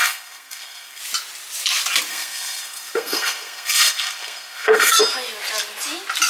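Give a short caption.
Metal cutlery and metal dishes clinking and scraping in a run of irregular knocks. The loudest knock.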